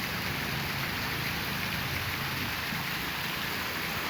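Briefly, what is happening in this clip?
Fountain jets and a curtain of water streams splashing steadily into a shallow pool, making a constant hiss.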